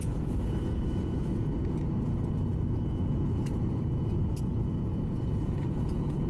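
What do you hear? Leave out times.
Jet airliner's cabin roar on the landing rollout, heard from a window seat over the wing: a loud, steady low rumble from the engines and wheels on the runway.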